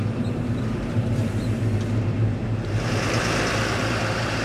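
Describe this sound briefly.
Fendt 926 Vario tractor's engine running steadily while pulling a dumper trailer.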